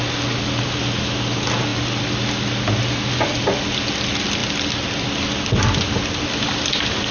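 Small pieces of pastry dough frying in oil heated to 170 °C (340 °F), a faint, steady sizzle. A slotted spoon stirs them, making a few light clicks, and there is one soft thump about five and a half seconds in.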